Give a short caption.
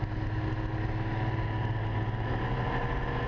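Ski-Doo Expedition snowmobile's 1200 4-TEC three-cylinder four-stroke engine running steadily at cruising speed along a trail, its pitch rising and falling gently.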